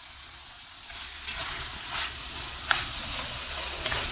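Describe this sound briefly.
Lean mince frying with a faint sizzle in a stainless steel pan while a spoon stirs and scrapes it, with scattered small clicks.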